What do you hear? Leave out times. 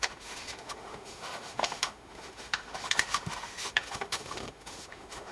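A sheet of 18 cm square colored origami paper crinkling and rustling as fingers fold and crease it: an irregular run of sharp crackles and taps.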